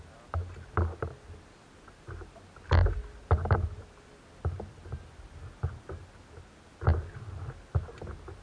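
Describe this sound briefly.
Irregular knocks, taps and thuds on a kayak hull and fishing gear as the anglers shift and handle tackle in their kayaks, carried through the hull-mounted camera.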